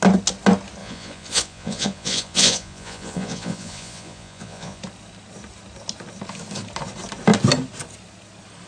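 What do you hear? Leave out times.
Hands working over an acoustic guitar on a bench: scattered taps, clicks and knocks, irregular and uneven in loudness.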